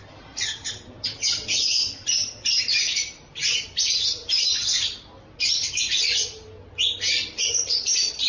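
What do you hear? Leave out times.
Lovebird ngekek.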